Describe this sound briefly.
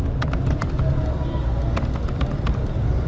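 Typing on a computer keyboard: irregular key clicks over a steady low rumble.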